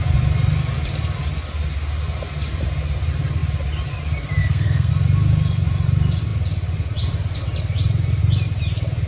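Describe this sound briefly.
Birds chirping and calling now and then.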